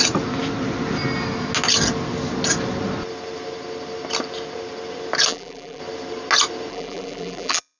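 Metal spoon clicking against a ceramic plate, a handful of sharp separate clicks spread over several seconds above a faint steady hum. The sound cuts off to silence near the end.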